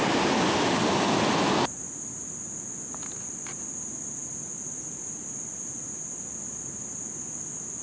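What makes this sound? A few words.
insects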